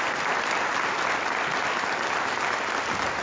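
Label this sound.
audience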